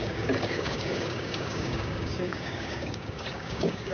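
Boat outboard motor idling low with wind on the microphone, and a single sharp knock just before the end.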